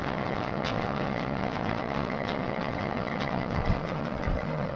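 Tractor engine running steadily while a Gehl feed wagon's unloading mechanism rattles, discharging feed onto the ground: a continuous mechanical din with light ticks in it.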